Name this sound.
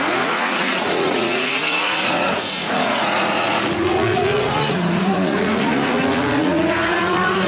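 car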